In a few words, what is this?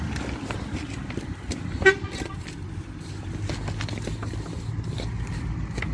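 toot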